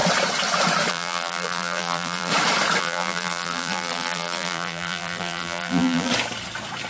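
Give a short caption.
Hands squelching and sloshing through a basin of wet mash made of chopped greens and water.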